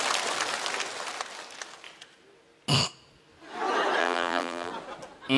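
Studio audience applause and laughter dying away, then about three seconds in a single short, sharp vocal noise, a sudden sniff or sucking-in of breath, that draws another burst of audience laughter. Near the end a loud steady pitched sound lasts about a second.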